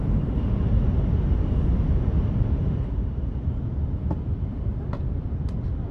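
Cabin running noise of an N700S Shinkansen train at speed: a steady low rumble of wheels and air that eases slightly about three seconds in, with a few faint ticks near the end.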